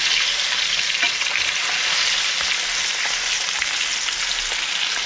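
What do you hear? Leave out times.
Flour-coated crucian carp frying in hot sunflower oil in a pan.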